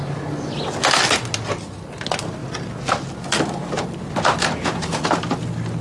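Dry twigs and brush crackling and snapping, as under someone's feet moving through undergrowth. A loud cluster of cracks comes about half a second in, then single sharp snaps at irregular intervals of about half a second to a second.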